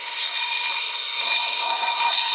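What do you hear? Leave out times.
Metal lathe turning an alloy wheel centre: the cut gives a steady, high-pitched whine made of several tones.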